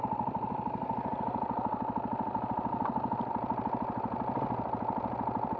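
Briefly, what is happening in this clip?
Moped engine running steadily under way.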